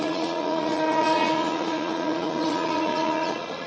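Train horn sounding one long, steady blast of about three and a half seconds, over the rumble of a long passenger train running past on the track.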